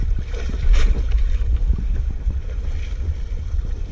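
Wet crab gill net being hauled by hand out of the sea over a small boat's side, with water splashing and dripping, one sharper hit about a second in, and a low rumble of wind on the microphone.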